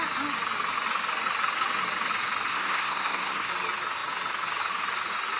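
A steady, even hiss throughout, with faint voices briefly showing through it near the start and about three and a half seconds in.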